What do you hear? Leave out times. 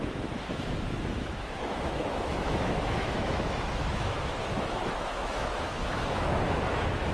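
Sea waves washing and splashing against the rocks and concrete blocks of a breakwater, with wind buffeting the microphone.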